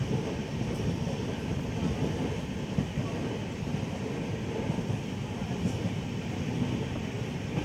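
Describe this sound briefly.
A train running, heard from inside the coach at an open barred window, with a steady rumble of wheels and wind.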